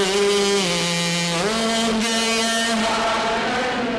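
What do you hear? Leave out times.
A man's voice chanting a devotional chant in long held notes that step up and down in pitch.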